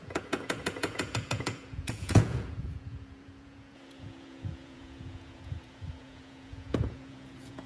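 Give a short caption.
Rusty steel parts of a planer's feed-roller assembly being handled and fitted on a metal workbench.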